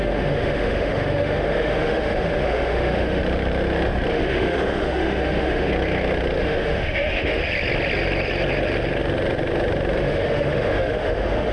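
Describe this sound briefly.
Kart engine running at racing speed, its pitch rising and falling again and again as it revs up along the straights and drops back for the corners.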